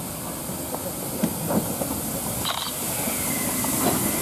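S&DJR 7F 2-8-0 steam locomotive moving slowly past, with steam hissing and scattered knocks from its running gear. It grows louder as it draws near, the hiss strengthening from about halfway through.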